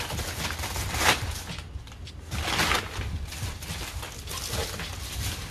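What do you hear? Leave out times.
Brown kraft wrapping paper rustling and crinkling in irregular bursts as a parcel is unwrapped and a wrapped box is handled out of it.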